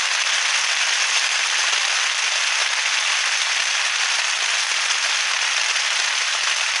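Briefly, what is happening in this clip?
Heavy rain falling steadily on a plastic-sheet tarp overhead, an even, unbroken hiss.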